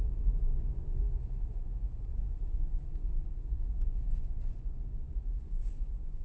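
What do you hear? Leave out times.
Car engine and tyre rumble heard from inside the cabin while driving along a street, a steady low drone with an engine tone that rises and falls slightly with speed.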